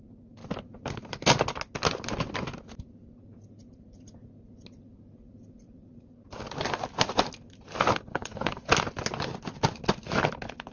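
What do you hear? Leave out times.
Plastic bag of mixed nuts rustling and crackling as handfuls are taken out and dropped into a plastic yogurt tub.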